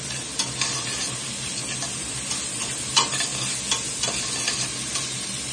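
Diced carrots, mushrooms and shallots sautéing in oil and butter in a stainless steel stockpot, sizzling steadily as they are stirred with a spatula. A few light knocks of the spatula against the pot, two of them close together near the end.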